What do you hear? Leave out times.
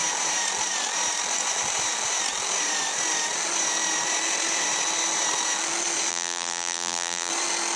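Power-tool motor driving a homemade wood lathe, a steady high whine with a rubbing hiss as sandpaper is held to the spinning wood. Its pitch dips slightly a few times as the work loads the motor.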